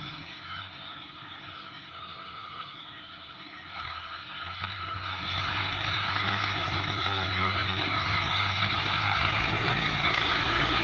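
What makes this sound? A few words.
tractor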